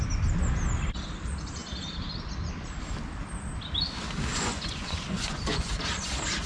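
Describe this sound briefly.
Low wind rumble and a brief bird chirp.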